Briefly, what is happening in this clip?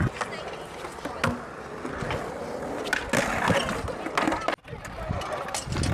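Stunt scooter and skateboard wheels rolling on concrete, with a rumble that rises and falls.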